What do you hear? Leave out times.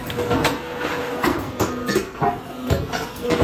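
Fly ash brick-making machinery running.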